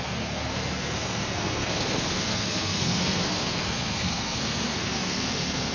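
Belanger Kondor KL1 touchless car wash jets spraying water onto the car's windshield and roof, heard from inside the cabin as a steady, loud hiss of spray with a low hum underneath.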